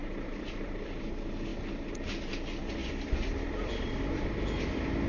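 Mercedes-Benz Citaro city bus engine running at a stop, a steady low rumble with light ticks over it. About three seconds in there is a thump, and the engine note grows louder and rises.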